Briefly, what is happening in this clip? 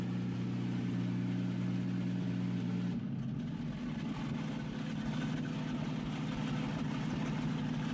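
Jagdpanther tank's Maybach HL230 V12 petrol engine running as the tank drives slowly forward onto a low-loader trailer.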